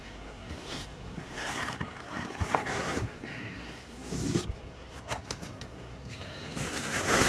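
Cardboard and foam packaging rustling and scraping in several short bouts as the foam insert is lifted out of the box, then a plastic bag crinkling loudly as it is pulled open near the end.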